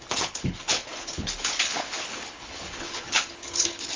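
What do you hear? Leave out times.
Irregular clicks, taps and rustles of hands fastening a thin strand of colour-changing LED string lights along a wooden beam.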